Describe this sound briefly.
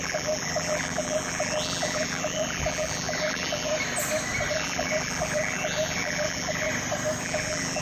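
Shallow stream of water running and splashing over rounded stones.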